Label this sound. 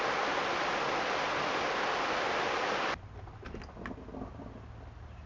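river rapids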